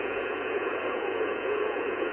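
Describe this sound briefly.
sBitx shortwave transceiver receiving upper sideband on the 11-metre CB band: steady static hiss through the receiver's narrow voice filter, with faint, garbled traces of a weak distant voice under the noise.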